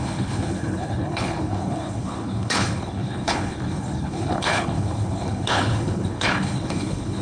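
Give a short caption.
About six sharp knocks or strikes at irregular intervals.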